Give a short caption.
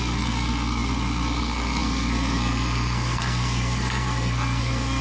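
SANY SY55C mini excavator's diesel engine running steadily as it digs.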